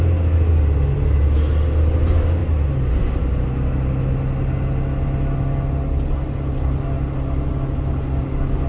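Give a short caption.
Dennis Trident 2 double-decker bus engine heard from the upper deck.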